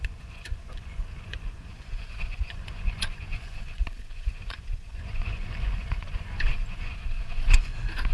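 Mountain bike rolling down a loose rocky trail: tyres crunching over stones, with scattered sharp clicks and clattering knocks from the bike jolting over rocks, the loudest knocks near the end. A constant low rumble runs under it all.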